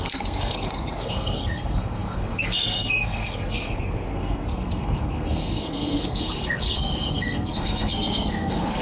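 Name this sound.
bird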